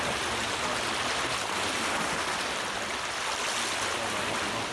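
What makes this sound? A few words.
sea waves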